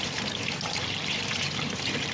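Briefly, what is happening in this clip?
Handheld shower sprayer running steadily, its water spraying onto wet hair and splashing into a shampoo basin while fingers work through the hair.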